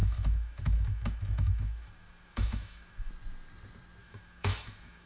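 Computer keyboard being typed on: a quick run of keystrokes for about two seconds, then a few single, sharper key presses with pauses between.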